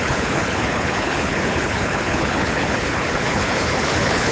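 Steady rushing of a rocky mountain river flowing over rapids.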